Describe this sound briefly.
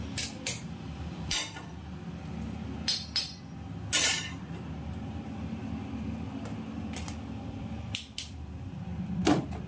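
Scattered knocks and clatters of steel bowls and utensils being handled over a steady low hum while a floury worktop is cleared.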